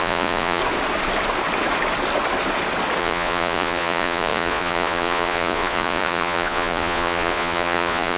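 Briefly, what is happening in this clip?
Small stream rushing and splashing over rocks, a steady, unbroken sound of running water.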